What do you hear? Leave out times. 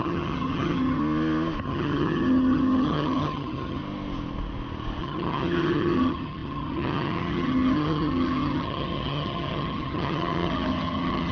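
Yamaha dirt bike engine running hard under race load.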